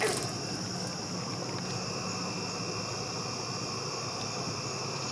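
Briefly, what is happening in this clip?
Steady, high-pitched chorus of insects in summer vegetation.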